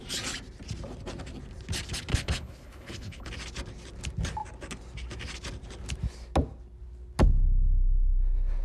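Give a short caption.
Repeated scraping and rasping strokes with scattered sharp clicks, some strokes louder than others.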